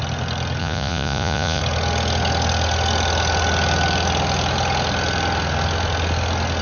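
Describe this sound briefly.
1949 Farmall M tractor's four-cylinder engine running steadily.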